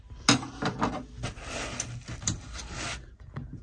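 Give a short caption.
Scattered small metallic clicks and scrapes of a screwdriver working at the spring retaining clip of a Vaillant boiler's low water pressure sensor.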